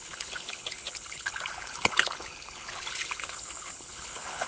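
Shallow muddy water trickling and splashing as a plastic basket is scooped through it and lifted out, with many small splashes and a louder one about two seconds in.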